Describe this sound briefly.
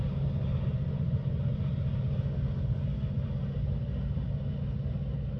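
A CN SD75I diesel locomotive's engine runs at power as it pulls away.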